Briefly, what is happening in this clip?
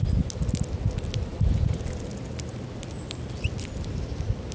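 Eurasian bullfinches feeding on sunflower seeds on snow: frequent small sharp clicks of seeds being pecked and cracked, with short high bird chirps repeating throughout.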